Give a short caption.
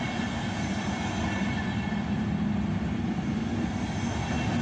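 Deutsche Bahn Intercity passenger coaches rolling along the platform, their wheels running on the rails with a steady noise and no break.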